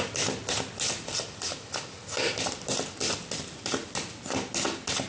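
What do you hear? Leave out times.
Tarot cards being shuffled by hand.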